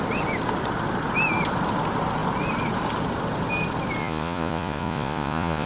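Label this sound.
outdoor ambience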